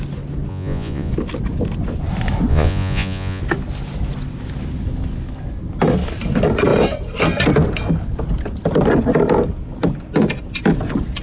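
Knocks and clatter on a kayak as a gaffed California halibut and its wire trap rig are handled and the hooks worked free, over a low rumble of water and wind. The knocks come thick and irregular from about halfway in.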